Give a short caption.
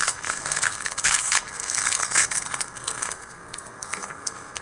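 Plastic wrapper of a trading-card pack crinkling and tearing as it is ripped open.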